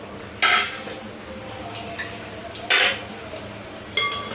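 Dishes clattering as a plate and a glass bowl of dough are handled: two sharp clanks, about half a second and three seconds in, then a short ringing clink of glass just after four seconds.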